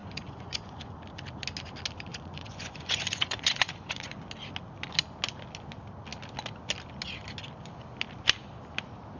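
Wood crackling and snapping: irregular sharp clicks with a dense cluster about three seconds in.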